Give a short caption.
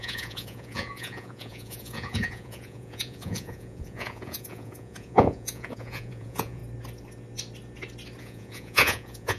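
Eating balut close to the microphone: repeated sharp clicks and taps of a spoon against eggshell and a plate.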